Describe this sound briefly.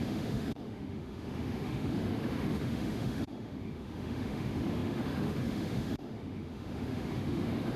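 Heavy surf breaking and washing up the beach, with wind on the microphone.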